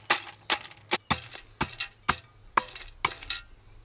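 Cooked, dried oyster shells being broken up in a metal pot by a homemade pounder, a pipe plugged at the bottom: sharp strikes about twice a second, stopping shortly before the end.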